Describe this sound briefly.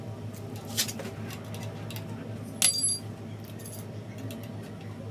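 Scattered small metal clicks and ticks from hand work on a bicycle's mechanical disc brake caliper and rotor.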